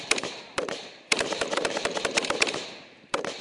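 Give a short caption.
Close-range rifle fire in a firefight.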